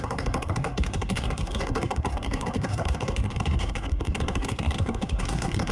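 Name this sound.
computer keyboard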